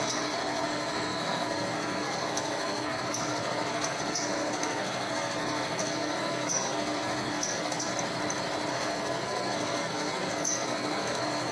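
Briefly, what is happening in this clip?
Precision Matthews PM-935TV vertical mill running a half-inch end mill at about 800 RPM, side-milling steel on a light 10-thousandths pass.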